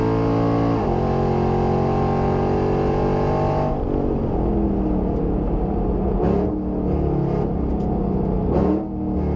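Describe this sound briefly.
Engine heard from inside a drag-racing car: idling at the line.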